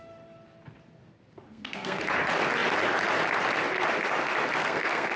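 The last violin note dies away into a short hush, then applause breaks out about one and a half seconds in and keeps going.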